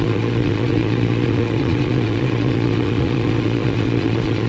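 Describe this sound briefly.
Steady, unchanging low machine hum with a few fainter higher tones above it.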